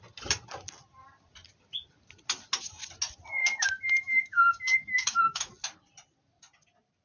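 White-rumped shama calling: sharp chipping calls and short clear whistled notes, some stepping down in pitch. It falls silent about five and a half seconds in.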